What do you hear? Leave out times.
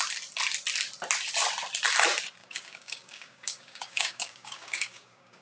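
A trading card pack's wrapper being torn open and crinkled by hand.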